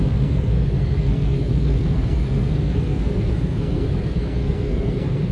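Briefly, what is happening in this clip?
Car wash dryer blowers, electric-motor fans blasting air, make a loud, steady rushing rumble.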